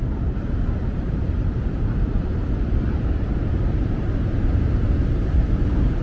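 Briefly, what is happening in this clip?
Steady rushing noise of ocean surf breaking along the shore.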